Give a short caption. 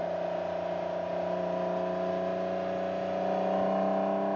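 Exhaust of a 1998 Acura NSX-T's 3.2-litre V6 through a GT lightweight aftermarket exhaust, heard close up at the tailpipes.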